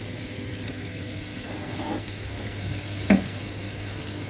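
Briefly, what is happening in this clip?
Steady sizzling of food cooking on a hot stove as a raw paratha sits on an iron tawa.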